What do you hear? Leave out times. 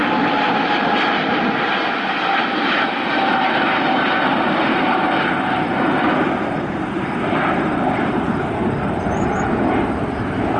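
Jet airliner flying past.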